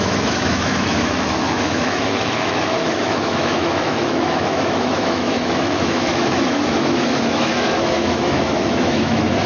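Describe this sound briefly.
Several RaceSaver sprint cars' 305 V8 engines running together on a dirt track, a steady blended drone whose pitches waver up and down as the cars circle.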